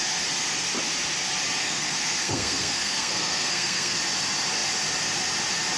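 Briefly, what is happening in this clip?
Large vertical sawmill band saw running with a steady noise as timber is fed through the blade.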